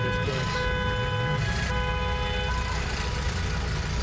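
Vehicle engine running with a steady low rumble, under a pitched, horn-like tone that sounds in three stretches of about a second each and stops about two and a half seconds in.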